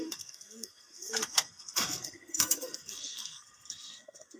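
Domestic pigeons cooing in a loft in low, repeated murmurs. Four short sharp sounds come between about one and three seconds in.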